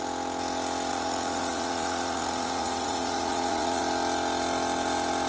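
A 24-litre, 2 HP air compressor running steadily under test, its motor and pump giving a continuous hum with several steady tones, a little louder about two-thirds of the way through.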